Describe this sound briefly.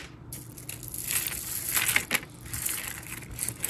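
A beaded necklace being handled on a tabletop: a run of irregular clicks and rustles as the beads knock together and drag across the surface while it is spread out and untangled.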